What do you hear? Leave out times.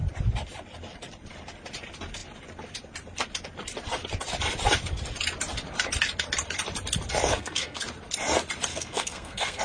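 Close-up eating sounds: irregular crunches, clicks and rustles of two people biting and chewing pancake rolls, with chopsticks tapping on the plates and pancake.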